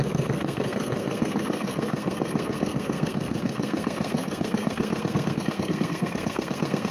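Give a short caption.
3 hp Briggs and Stratton single-cylinder engine running steadily with an even putt-putting firing beat.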